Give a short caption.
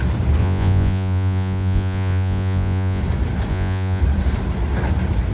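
Norfolk Southern freight train's covered hopper cars rolling past close by: a steady low rumble of steel wheels on rail, with occasional sharp clicks and clanks from the wheels and couplers.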